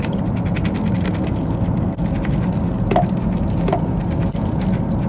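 Compost soil pouring from a tipped plastic bucket into a plant pot: a crackling patter of falling grains, with two light knocks a little past halfway.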